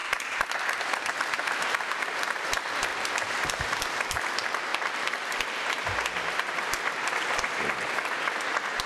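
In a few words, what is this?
crowd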